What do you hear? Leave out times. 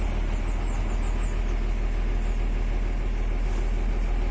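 Mercedes-Benz 1417 truck's diesel engine idling steadily on a warm-up run, heard from inside the cab.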